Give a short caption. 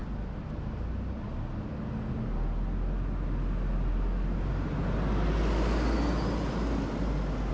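Road traffic on a city high street: a steady rumble of engines and tyres.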